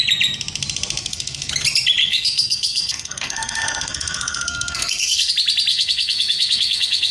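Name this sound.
lovebird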